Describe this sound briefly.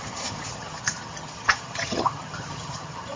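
Koi feeding at the surface of a small pond: scattered wet clicks, slurps and drips.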